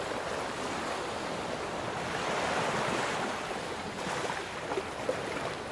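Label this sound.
water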